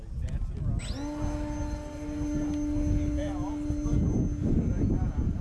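Electric motor and propeller of a radio-controlled model aircraft spinning up about a second in to a steady hum with a thin high whine, then cutting out shortly before the end. Wind rumbles on the microphone throughout.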